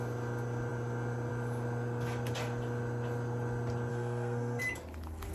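Microwave oven running on battery power through an inverter, a steady electrical hum that cuts off abruptly about four and a half seconds in.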